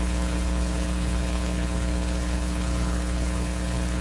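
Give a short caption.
Steady electrical hum with a stack of even overtones under a constant hiss: the noise floor of a silent film transfer, with no sound from the scene itself.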